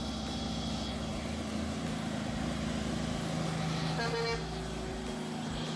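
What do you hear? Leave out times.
Diesel engine of a Kenworth tractor-tanker truck running steadily as it comes up and passes close by.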